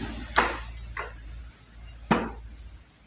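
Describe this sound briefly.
Metal parts of a brush cutter engine knocking and clicking against each other and the wooden workbench as the crankcase is handled and set down.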